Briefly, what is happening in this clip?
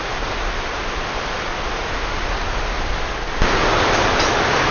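Valley stream rushing steadily, with a few light clicks and knocks of camp gear being handled.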